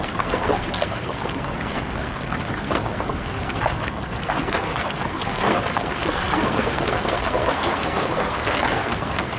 Sound tide, Small pier, sound of the waves
Zoom H2n MS+XY
Fengbin Township, Hualien County, Taiwan, 9 October